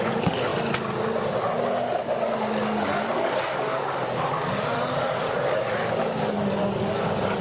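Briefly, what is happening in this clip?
Saloon race car engines revving as the cars race around a dirt speedway oval, their pitch rising and falling as they accelerate and lift through the turns.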